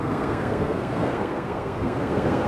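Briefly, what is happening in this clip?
Sea water rushing and splashing along the hull of a sailing yacht under sail through choppy waves, with wind buffeting the microphone.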